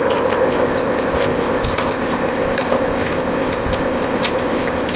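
A person chewing food, with small mouth clicks scattered through, over a steady background hum and hiss.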